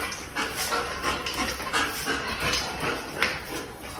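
German Shepherd panting quickly and rhythmically, about two to three breaths a second, while tugging on a rope toy.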